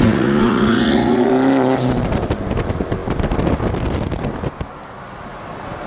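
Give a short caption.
Car engines and road noise in street traffic, heard from inside a moving car.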